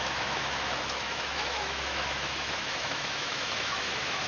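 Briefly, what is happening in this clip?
Heavy rain pouring onto a wet road, a steady dense hiss.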